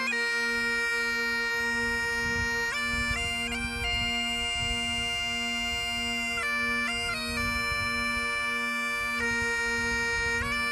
Camaret-sur-Mer, France - Bagpipes on Pen-Hir
Bagpipes player in front of the sea, in front of Pen Hir
Recorded with zoom H6 and wind
Bretagne, France métropolitaine, France